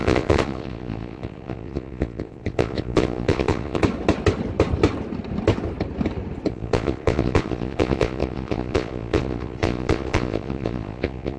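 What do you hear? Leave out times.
Aerial fireworks display: a continual run of sharp cracks and pops from bursting shells.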